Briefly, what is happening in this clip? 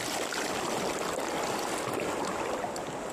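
Water lapping and sloshing around a kayak on open water.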